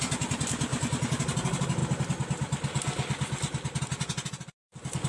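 Small outrigger boat's engine running with a fast, even chugging. It cuts out abruptly for a moment about four and a half seconds in, then resumes.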